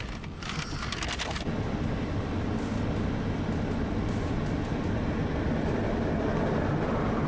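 A paper takeout bag rustles and crinkles for about two seconds. Then comes the steady noise of a car running on a snowy road, growing louder as it pulls up alongside.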